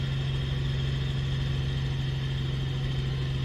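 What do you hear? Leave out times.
Helicopter cabin noise in flight.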